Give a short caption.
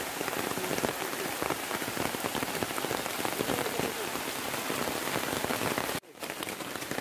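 Heavy rain falling, a dense, steady patter of drops hitting surfaces.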